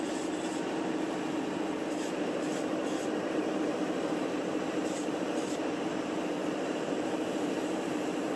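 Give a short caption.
Spray-foam insulation rig running while the gun sprays foam onto a wall: a steady hiss over a constant machine hum.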